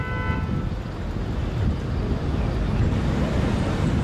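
A car horn holding one steady note, cutting off about a second in, over a steady low rumble of street noise.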